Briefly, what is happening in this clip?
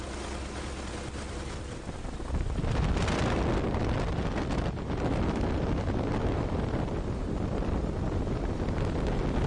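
Open-cockpit biplane's engine and propeller idling steadily.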